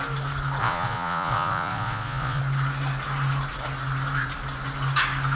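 Steady low hum and faint outdoor background noise picked up by a nest webcam's microphone, with one short sharp sound about four and a half seconds in.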